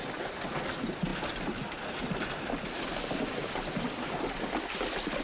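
Horse-drawn wagons rolling: a steady clatter of hooves and rattling wooden wheels and harness.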